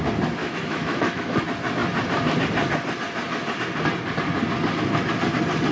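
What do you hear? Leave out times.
Hunslet 0-6-0 saddle-tank steam locomotive working hard up a bank, its rapid exhaust beats and hiss heard from a carriage window together with the clatter of the coaches' wheels on the rails.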